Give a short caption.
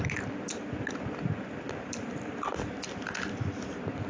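A person biting and chewing white mini-triangle slate pencil, giving irregular crisp crunches.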